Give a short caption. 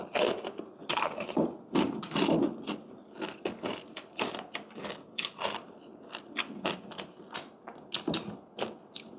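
A person biting and chewing crispy fried pork (chicharon or crispy pata skin), with many irregular, crisp crunches.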